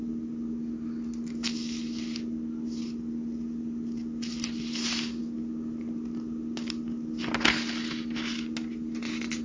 Sound effects > Objects / House appliances
Pages of bible sound
Recorded this in my own room because I couldn't find a satisfying sound of pages flipping.
flipping, pages, rustling